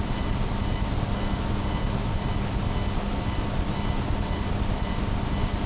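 Steady background hiss from the recording microphone, with faint constant electrical tones mixed in. It is the room tone of a home screen-recording setup, with no distinct events.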